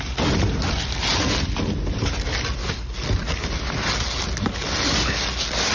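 Hands rummaging through plastic bags, bubble wrap and cardboard in a dumpster: irregular rustling and crinkling with a few short knocks.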